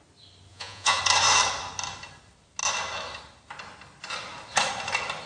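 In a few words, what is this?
fluorescent tube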